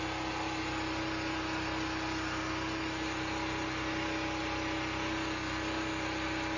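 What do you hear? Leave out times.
The engine of a 13-horsepower high-pressure sewer jetter running steadily at constant speed, with a steady hiss over it, as its turbo drill nozzle works against a grease blockage in the drain line.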